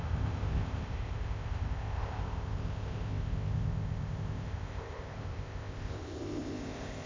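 Low rumble with a droning hum of road traffic noise, swelling a little midway and easing toward the end.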